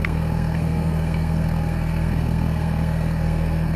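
LS MT225S compact tractor's diesel engine running steadily while its front loader lifts a heavy pallet of concrete bags near the loader's limit. Two brief high squeaks come right at the start.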